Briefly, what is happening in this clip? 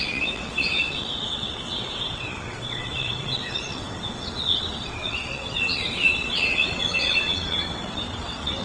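Birds chirping and twittering in dense, overlapping bursts of short high notes, over a low background rumble.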